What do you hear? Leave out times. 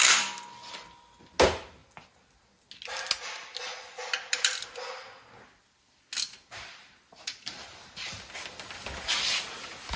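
Hand tools and metal engine parts being handled while the heavy-duty supercharger belt tensioner is fitted: scattered clicks, clinks and knocks.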